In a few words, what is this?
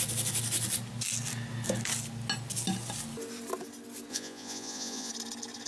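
file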